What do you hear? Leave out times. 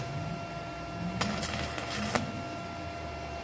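Stick-welding arc from a Topshak ZX7-250 DC inverter welder, crackling as the electrode is struck several times in short bursts.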